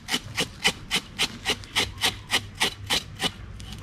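A knife blade scraping scales off a whole coral trout in quick, even rasping strokes, about five a second. The scales come off easily.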